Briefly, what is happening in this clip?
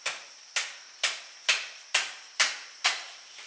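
Bamboo being chopped with a blade.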